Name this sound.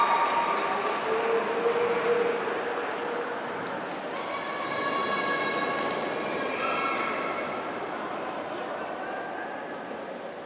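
crowd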